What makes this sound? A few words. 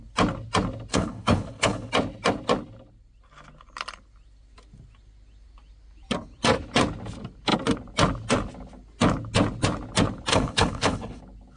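tool strikes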